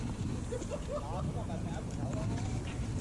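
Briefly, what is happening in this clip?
Indistinct voices of people talking in the background over a steady low rumble.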